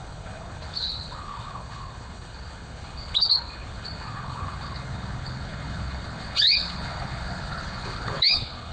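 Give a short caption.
Domestic canary giving short, sharp 'cuit cuit' chirps, each a quick upward-sweeping note.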